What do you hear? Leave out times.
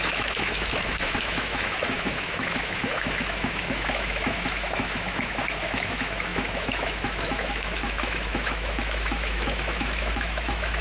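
Steady rain falling on oil palm fronds and wet ground, heard as an even wash of water with many small drop ticks.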